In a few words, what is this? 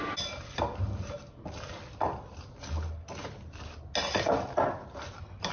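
spoon stirring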